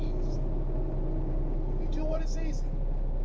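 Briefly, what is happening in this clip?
Steady, even drone of a truck cab at highway speed: engine and road noise, with a steady hum underneath.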